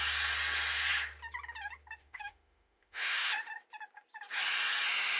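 Clairol hand-held hair dryer blowing with a steady rush of air. The rush breaks off twice in the middle, and in those gaps a brief wavering high-pitched sound is heard before the dryer noise comes back.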